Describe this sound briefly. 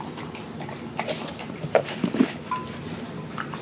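Terrier mix eating wet canned dog food mixed with kibble from a glass baking dish: soft, mushy chewing and smacking with irregular small clicks and licks. A steady low hum sits underneath.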